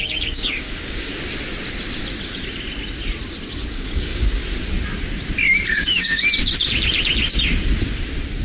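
Outdoor ambience with small songbirds singing: quick high trilled phrases, loudest about six to seven seconds in, along with a few whistled notes, over a low steady rumble.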